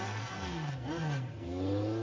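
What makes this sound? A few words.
motorcycle engine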